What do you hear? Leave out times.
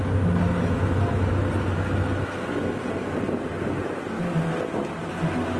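Zoo sightseeing train running steadily, heard from on board the open carriage: a low, even motor hum under rolling and passing noise.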